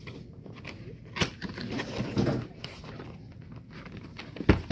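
Cardboard product box being opened by hand, its end flap pulled out: scattered rustling and light taps, a sharp knock about one and a half seconds in, and a louder thump near the end.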